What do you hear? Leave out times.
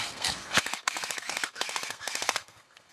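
Airsoft rifles firing in full-auto bursts: rapid, even strings of sharp clacking shots.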